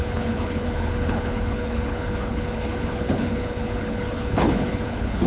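Padel rally: a padel ball struck back and forth with solid padel rackets, sharp pops a second or two apart, over a steady low rumble.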